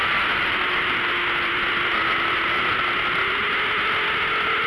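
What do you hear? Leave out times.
600cc racing motorcycle engine at high revs, heard from a camera mounted on the bike under a heavy rush of wind. The engine note rises and falls with throttle and gear changes through the corners.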